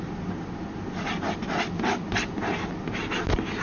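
White chalk writing on a chalkboard: a run of faint, short scratching strokes, then one sharp tap about three and a half seconds in.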